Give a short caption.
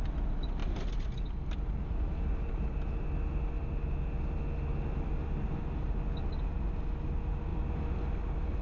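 1991 Toyota Land Cruiser Prado LJ78's 2.4-litre four-cylinder turbo diesel running with road noise at highway speed.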